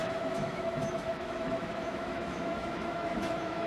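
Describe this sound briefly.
A train at the station platform, running as a steady hum and whine with several held tones, with a few faint clicks.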